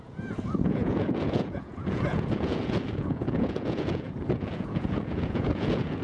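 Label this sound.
wind noise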